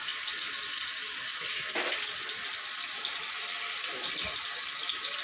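Water running from a bathroom faucet into the sink basin: a steady hiss.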